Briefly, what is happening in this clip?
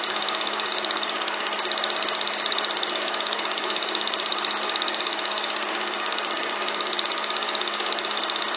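Film projector running with a steady motor hum and mechanical whirr that does not change.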